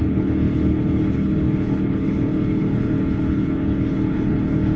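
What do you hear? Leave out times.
Jet airliner in flight heard from inside the passenger cabin: a steady engine and airflow rumble with several held humming tones from the engines over it.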